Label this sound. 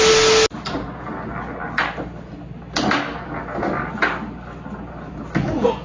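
foosball table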